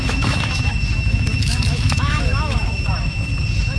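A quick run of short chirping animal calls a little past the middle, over a steady high-pitched whine and a few light clicks.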